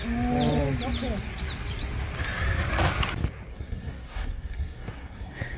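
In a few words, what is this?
bird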